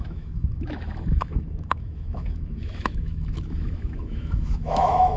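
Steady low rumble of wind and water around a boat, with a few sharp clicks and knocks from handling the fish on the deck and a louder rushing burst near the end.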